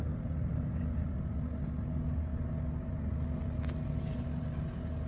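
Steady low background hum with a few faint held tones and no speech.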